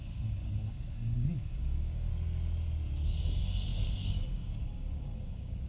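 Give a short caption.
Kymco Like 125 scooter being ridden, heard from the rider's seat: a steady low rumble of the small engine and road and wind noise, rising and falling in pitch at times as the throttle changes, with other traffic around it.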